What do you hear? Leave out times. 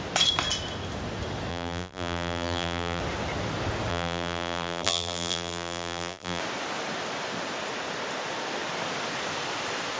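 Disc golf putts striking the hanging chains of a metal basket.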